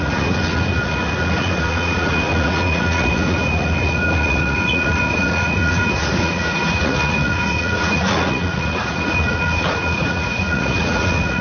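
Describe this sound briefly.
Container freight train's wagons rolling past on the rails: a steady low rumble of wheels with scattered clicks and clanks. A steady high-pitched tone sits over it.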